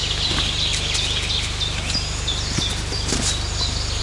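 Birds chirping over a steady low hum, with a couple of faint knocks near the middle.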